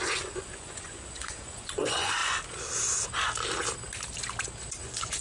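Fresh pineapple being bitten and chewed: a few juicy, crunching bites and sharp clicks between stretches of quieter chewing.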